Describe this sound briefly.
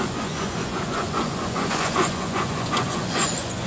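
German Shepherd Dog panting with its tongue out.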